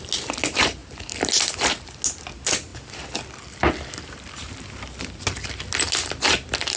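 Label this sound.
slime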